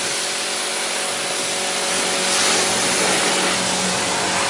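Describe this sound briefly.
Pressure washer running: the pump motor hums steadily under the hiss of the high-pressure water jet striking a car's muddy front bumper.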